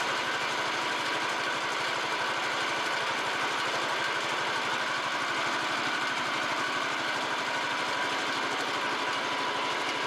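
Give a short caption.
A 10 hp Chinese single-cylinder diesel engine running steadily with a hard, clattering beat.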